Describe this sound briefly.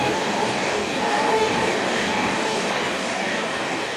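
Steel wheels of freight-train tank cars rolling over the rails close by, a steady dense rumble with faint ringing tones.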